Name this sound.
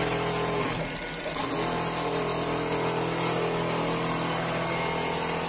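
quilting machine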